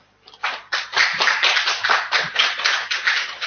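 Audience applauding: many quick, irregular hand claps begin about half a second in and thin out near the end.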